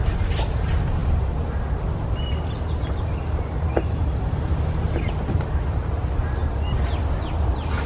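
Outdoor ambience: scattered short bird chirps over a steady low rumble of wind on the microphone.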